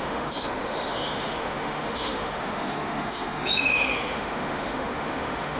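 Wild birds calling: short, sharp high chirps about half a second and two seconds in, then thin high whistled notes and a few lower notes around three to four seconds in, over a steady outdoor hiss.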